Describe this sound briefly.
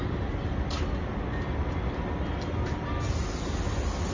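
Steady low rumble of a heavy diesel truck idling, with short hisses of spray and a longer hiss a little before the midpoint.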